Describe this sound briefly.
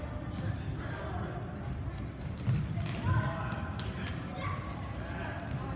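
An indoor soccer ball thumping as it is kicked and bounces on a gymnasium floor, a few sharp knocks among steady shouting from players, coaches and spectators, echoing in the hall.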